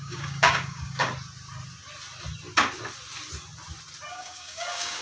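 A few sharp knocks and thuds as a heavy woven sack is lifted and handled, with short animal calls in the background.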